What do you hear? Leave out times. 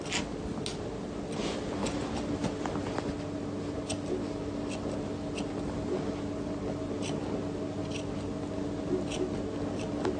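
Hairdressing scissors snipping dry short hair.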